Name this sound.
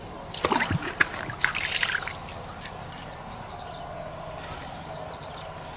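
water splash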